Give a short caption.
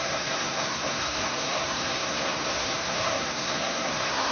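Milling machine cutting metal with a 12 mm four-flute Protostar Flash end mill at high feed: a steady spindle and cutting noise with a few faint held tones.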